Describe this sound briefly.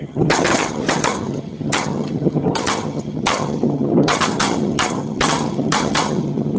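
Several 5.56 mm M27 Infantry Automatic Rifles firing from a firing line.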